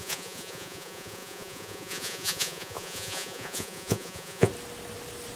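Light rustling and small clicks of a plastic fashion doll and its dress being handled and set upright, with two sharper taps a little past halfway. A faint steady tone sits underneath.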